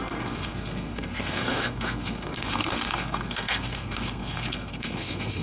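Sheet of kami origami paper being folded and a flap squashed flat by hand: irregular rustling and crinkling, with sharp crackles as creases are pressed down, the loudest about three and a half seconds in.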